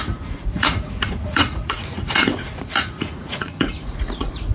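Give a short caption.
Sharp metallic clinks and knocks as the gearhead and aluminium drive tube of a Stihl FS 220 brushcutter are worked apart to free the drive shaft.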